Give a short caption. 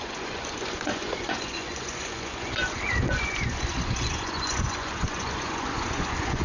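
Street noise from a bicycle ride.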